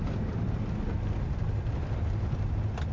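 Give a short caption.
Side-by-side UTV engine running steadily as it drives across pasture, heard from inside its enclosed cab.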